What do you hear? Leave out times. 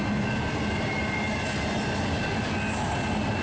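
Double-stack intermodal freight train rolling past: a steady, loud rumble of steel wheels on rail from the well cars, with a few thin high tones held throughout.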